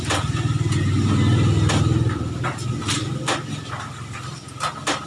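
Low rumble of a vehicle going past, swelling to its loudest about one and a half seconds in and then fading away, with scattered sharp clicks and smacks of people eating.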